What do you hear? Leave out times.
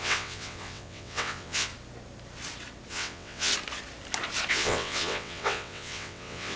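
Shetland sheepdog puppy chewing a toy hedgehog while lying in a cardboard box: irregular scratchy clicks, crackles and rustles from teeth on the toy and the cardboard, coming in uneven clusters.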